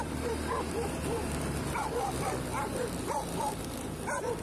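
Dogs barking and yelping in quick runs of short, high calls, over the low hum of a motorcycle engine that fades about three seconds in.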